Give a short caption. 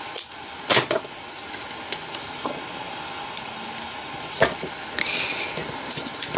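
Amber insulating tape being pulled off its roll and pressed around a pack of 18650 cells.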